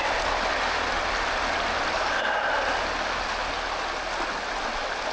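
Steady rush of a flowing stream over rocks, with a brief faint sound about two and a half seconds in.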